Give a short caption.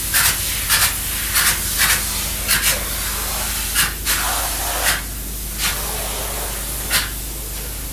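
Spray foam insulation gun hissing as foam is sprayed onto the timber studding of a narrowboat hull, over a steady low hum.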